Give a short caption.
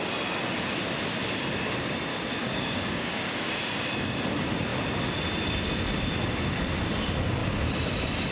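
Freight train of autorack cars rolling past: a steady rumble of steel wheels on rail, with a high-pitched squeal of several tones held at once, the wheel flanges squealing as the cars take the curve.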